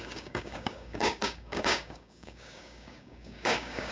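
A plastic DVD case and disc being handled: several sharp plastic clicks over the first two seconds, then a louder snap near the end.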